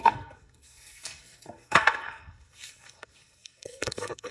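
A few scattered knocks and clanks of hard objects, with a sharp one about two seconds in and a quick run of them near the end.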